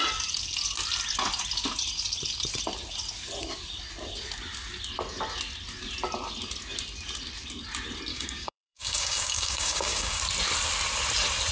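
Chopped onions sizzling in hot oil in a metal karahi, stirred with a wooden spatula that clicks and knocks against the pan now and then. About eight and a half seconds in, the sound drops out briefly and the sizzle comes back louder and brighter.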